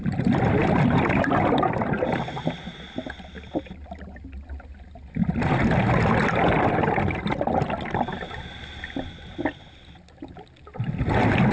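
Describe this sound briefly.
Scuba diver's regulator exhaust.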